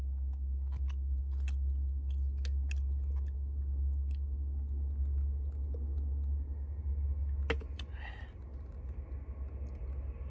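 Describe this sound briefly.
A steady low rumble, with scattered light clicks of chopsticks against a wok and chewing while eating.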